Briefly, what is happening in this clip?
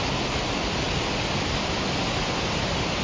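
Small waterfall pouring in several streams over a rock ledge into a pool: a steady, even rush of falling water that does not change.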